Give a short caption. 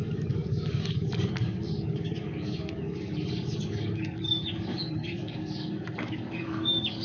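Water pouring steadily into a plastic tub of falsa berries to wash them. It starts abruptly and eases slightly. A few short bird chirps come over it.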